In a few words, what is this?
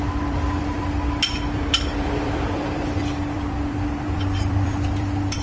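ladle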